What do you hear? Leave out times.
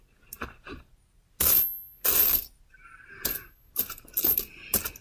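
Pennies clinking against each other as a gloved hand spreads and picks through a pile of them on carpet.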